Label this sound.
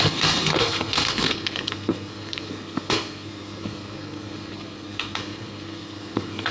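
plastic bag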